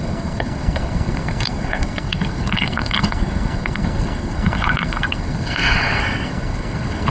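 Water lapping and splashing against a camera dipped at the sea surface: scattered sharp clicks and small wet pops, clustered about two and a half and four and a half seconds in, with a short hiss of water about five and a half seconds in.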